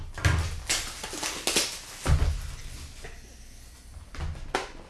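Plastic shrink wrap being torn and crumpled off a sealed trading-card box, in a few short crackling bursts, with a low knock about two seconds in as the box is handled on the table.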